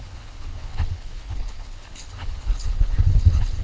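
A climber moving on rock: a few faint scrapes and clicks of hands on the holds, over low rumbling handling noise on the body-mounted camera that grows louder near the end.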